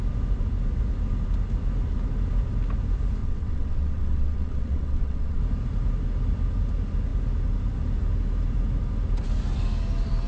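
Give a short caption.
Steady low rumble of a car driving.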